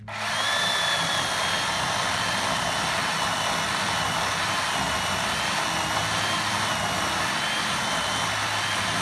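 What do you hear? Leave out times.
Small Poulan electric chainsaw cutting into a dead oak trunk.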